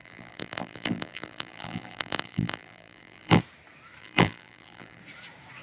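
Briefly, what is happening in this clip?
A series of sharp strikes.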